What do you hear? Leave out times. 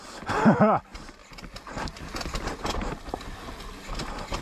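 Mountain bike riding down a steep dirt and root trail: tyres running over loose dirt and the bike knocking and rattling over the bumps.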